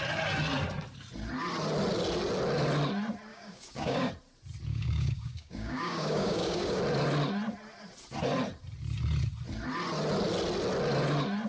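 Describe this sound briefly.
Male lion roaring: a series of long, loud roars with a few short grunts between them.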